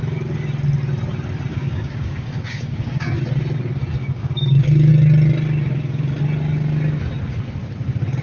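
Small motorbike engine running at low speed, with the throttle opened briefly about four and a half seconds in.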